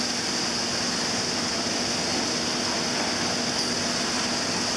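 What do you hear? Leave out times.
Palm oil mill nut-recovery machinery running: conveyors, an elevator and their drive motors make a steady industrial din, with a high hiss over a low hum.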